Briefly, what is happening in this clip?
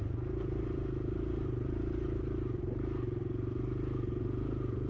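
Kawasaki KLX140R L dirt bike's single-cylinder four-stroke engine running steadily while being ridden along a dirt trail.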